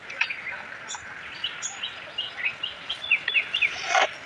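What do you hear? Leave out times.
Small birds chirping and calling, many short high notes with some lower calls mixed in, with a few sharp clicks.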